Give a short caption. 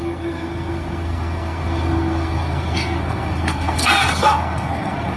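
A low, steady rumble slowly grows louder.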